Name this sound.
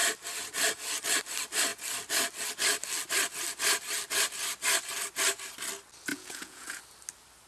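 hand saw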